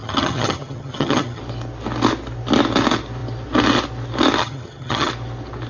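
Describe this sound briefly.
Blocks of cornstarch crunching as fingers press and crush them.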